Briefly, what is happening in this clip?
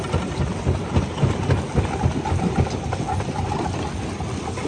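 Rock crusher breaking stones: rocks cracking and grinding in dense, irregular knocks over the machine's steady low hum.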